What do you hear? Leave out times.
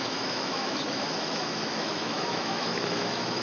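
Insects chirring on one steady high note.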